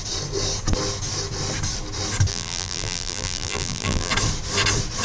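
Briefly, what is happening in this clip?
Charcoal stick scratching across paper in fast back-and-forth hatching strokes.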